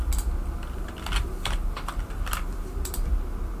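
Typing on a computer keyboard: a scatter of short, irregularly spaced key clicks.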